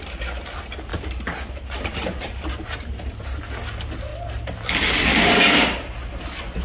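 Rottweiler puppies sniffing, licking and mouthing a hand-held raw chicken leg quarter: soft wet smacking and small clicks over a steady low hum, with a louder rustling, breathy burst about five seconds in.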